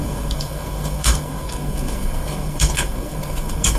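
Small plastic clicks and taps as hands work along a stripped BBC Master keyboard's circuit board, with three sharper clicks spaced roughly a second apart.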